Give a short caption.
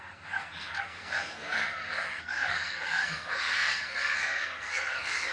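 A colony of black-headed gulls calling, a disturbed colony: many harsh, overlapping calls.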